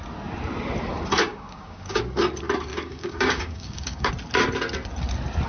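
Keys jangling on a ring while a key works the lock of a small steel mailbox and the box is opened, giving a run of sharp metallic clicks and clinks.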